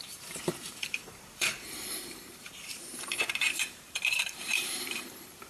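Light clicks and clatter of plastic headphone parts being handled and set down on a work mat: one sharp click just under one and a half seconds in, then a run of small clicks and rattles in the second half.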